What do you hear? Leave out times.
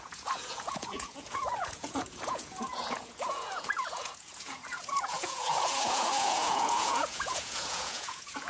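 Farmyard flock of chickens clucking and calling in many short, overlapping calls.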